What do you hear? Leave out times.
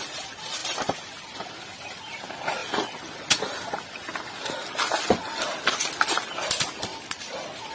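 Footsteps crunching over dry leaves and loose stones on a rocky forest path.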